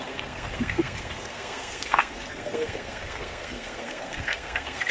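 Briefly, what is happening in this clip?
Shallow rocky stream babbling and trickling over stones, slowly growing quieter.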